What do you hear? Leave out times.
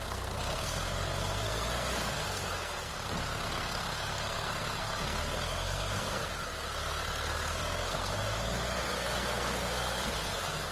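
T-40 tractor's diesel engine running as it is driven, its low note stepping up and down with throttle and load, over a steady hiss.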